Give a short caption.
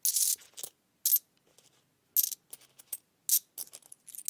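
Coins clinking.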